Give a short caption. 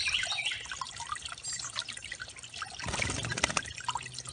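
Small backyard waterfall trickling and dripping into a pond.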